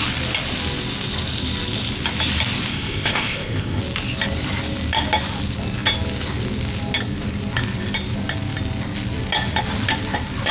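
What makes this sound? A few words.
frying steak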